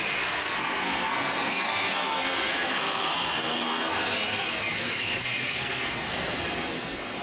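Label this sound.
plasma cutter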